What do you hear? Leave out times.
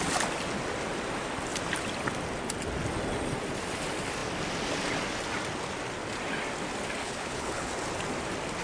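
Sea surf washing against a rocky shore: a steady, unbroken rush of waves.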